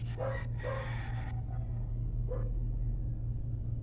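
Three faint, short animal calls over a steady low hum.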